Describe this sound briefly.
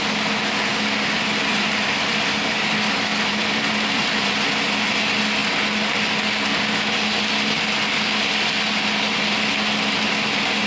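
HO scale model freight train rolling past on its track.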